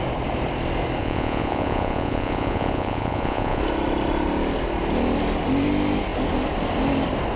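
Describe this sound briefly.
Suzuki DR350's single-cylinder four-stroke engine running under load, the revs climbing and falling back several times as the bike accelerates and changes gear.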